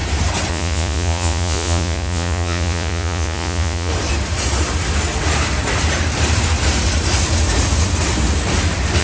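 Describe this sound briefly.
Covered hopper cars of a CSX grain train rolling past.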